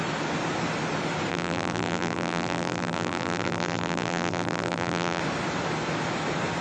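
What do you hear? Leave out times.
Steady rushing noise with no distinct events.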